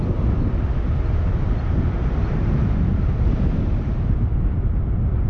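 Wind buffeting an action camera's microphone: a loud, steady rush that is heaviest in the low end.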